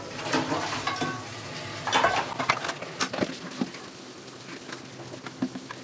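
Dishes being washed by hand at a kitchen sink: running tap water hissing, with clinks and knocks of pots, pans and plates, clattering most about two to three seconds in.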